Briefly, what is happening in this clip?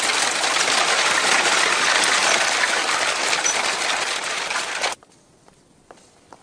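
Horse-drawn carriage rolling past.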